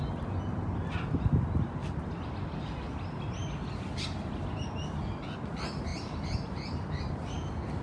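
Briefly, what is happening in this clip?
Birds chirping and calling in short scattered runs over a steady faint background hiss.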